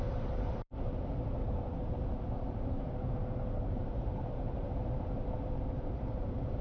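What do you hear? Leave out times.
Massey Ferguson 7244 combine harvester running steadily while harvesting wheat: a constant deep engine drone with a steady whine held on one pitch.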